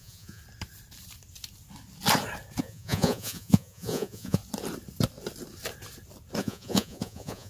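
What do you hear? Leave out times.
Digging a hole in clay soil by hand: irregular scrapes, knocks and scoops of earth.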